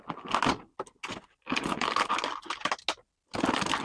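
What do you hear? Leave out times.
Toy packaging being opened by hand.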